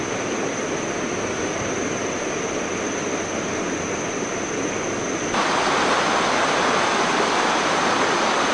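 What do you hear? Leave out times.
Insects trilling in one steady, unbroken high-pitched tone over a constant rushing hiss.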